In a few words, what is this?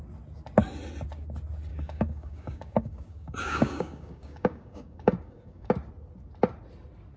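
oil pump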